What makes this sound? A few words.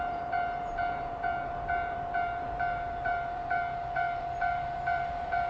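train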